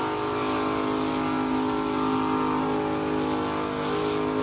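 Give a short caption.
Engine of a vehicle pulling the sled, running hard with its pitch sinking slowly.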